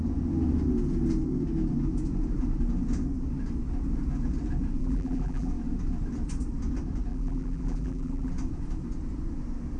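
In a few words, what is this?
car engine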